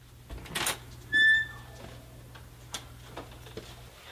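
A door being unlatched and swung open: a click about a second in, then a short high squeak, the loudest sound, and a few light clicks, over a steady low hum that stops near the end.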